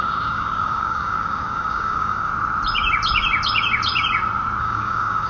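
Chorus of Brood X periodical cicadas: a very loud, constant buzz that stays steady in pitch. About three seconds in, a songbird sings a quick run of five or six short falling notes over the buzz, lasting about a second and a half.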